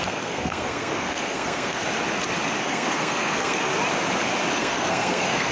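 River water rushing over rocks in shallow rapids: a steady wash of noise that grows slightly louder over the few seconds.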